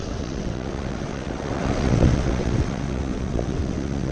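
Ocean surf breaking and washing against a rock ledge, swelling louder about two seconds in, with wind buffeting the microphone.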